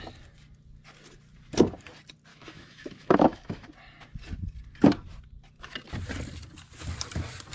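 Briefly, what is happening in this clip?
Short cut log rounds being set down and stacked on the wooden slats of a wooden crate.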